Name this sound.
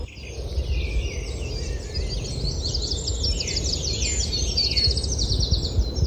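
birds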